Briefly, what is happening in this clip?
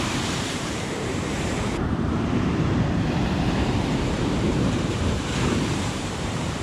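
Shore-break waves surging over a rock shelf and draining back as foaming white water, a steady rush that swells and eases, with wind buffeting the microphone.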